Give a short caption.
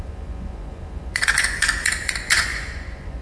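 Sparse percussion accompanying the dance.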